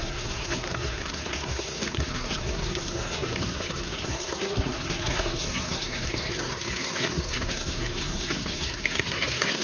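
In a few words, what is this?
stream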